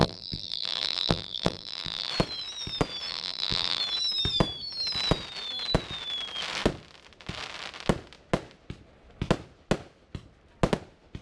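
Fireworks going off: several whistles overlap, each falling in pitch, over the first six or seven seconds, mixed with sharp bangs. After that comes a string of loud bangs and pops, a couple a second, at uneven spacing.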